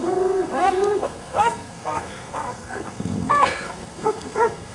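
Newborn golden retriever puppy crying in a string of about ten short, high whimpering squeals, the loudest about three and a half seconds in. It is protesting at being held upright during early handling exercises.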